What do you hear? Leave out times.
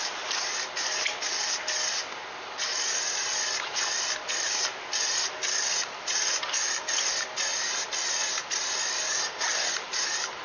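Aerosol spray paint can hissing in a long series of short bursts with brief breaks as paint is sprayed.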